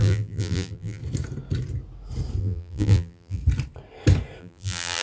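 Plastic LEGO excavator being handled: light clicks and rattles as its upper body is turned on its turntable, with a sharp click just before four and a half seconds in. Then a steady rubbing hiss as a hand slides across the wooden desk toward loose LEGO pieces.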